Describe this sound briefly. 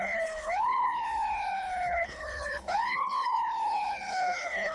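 Emergency vehicle siren on an approaching fire department pickup truck, wailing in repeated cycles.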